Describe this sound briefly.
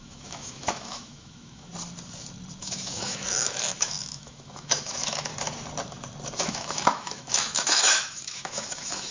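A small cardboard product box being handled and opened: rustling, scraping and light clicks of the card and its inner tray being slid out.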